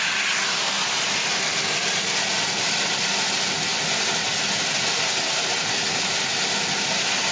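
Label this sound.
woodchip blower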